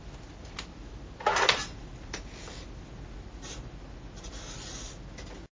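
Folded paper lottery slips being handled and unfolded: soft rustles and ticks, with one louder crinkle about one and a half seconds in. The sound cuts off suddenly to silence near the end.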